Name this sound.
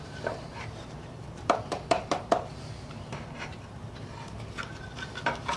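wood knocking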